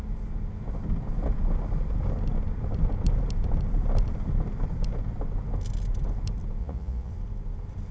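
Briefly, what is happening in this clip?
Car driving slowly, heard from inside the cabin: a low, steady rumble of engine and tyres.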